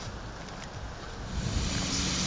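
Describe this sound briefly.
Icy street sounds.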